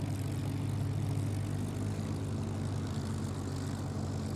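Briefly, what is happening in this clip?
Rolls-Royce Merlin V-12 engines of Spitfire fighters running at low power as the aircraft taxi.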